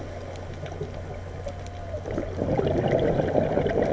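Underwater sound heard through an action camera's housing: a muffled rush of water with gurgling scuba exhaust bubbles, louder from about two and a half seconds in.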